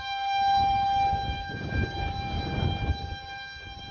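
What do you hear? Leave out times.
Federal Signal 2001-130 rotating electromechanical outdoor warning siren sounding a steady single tone for a tornado warning, growing louder and fainter as its horn turns toward and away, with a low rumble underneath.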